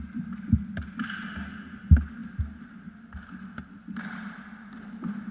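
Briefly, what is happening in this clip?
Inline skate wheels rolling and scraping on a sports hall floor close by, with scattered knocks and thumps.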